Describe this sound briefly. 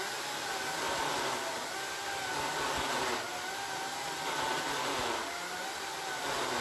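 Makita 36-volt cordless chainsaw cutting into a block of ash: a steady electric motor-and-chain whine.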